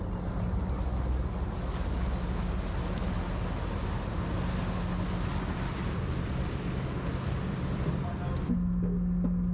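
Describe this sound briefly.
Wind on the microphone and rushing water from a small boat running alongside a ship's hull, over a steady low engine drone.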